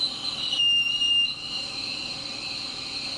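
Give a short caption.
Carbide lathe insert squealing as it cuts the steel of a GM wheel hub on a Monarch lathe, fed slowly.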